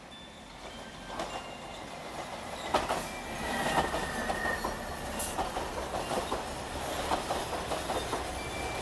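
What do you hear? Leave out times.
JR Shikoku 2000 series diesel train pulling into the platform and running past, wheels clacking over the rail joints over the low hum of its diesel engines.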